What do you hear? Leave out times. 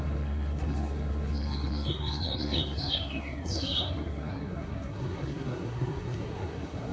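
City background noise.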